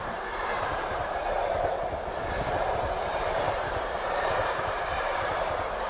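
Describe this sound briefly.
Passenger train coaches running past close by at speed: a steady loud rush and rumble of wheels on the rails.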